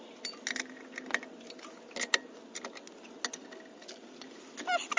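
Scattered metallic clicks of a long-handled socket wrench working a wheel lug nut loose, with a short squeak near the end.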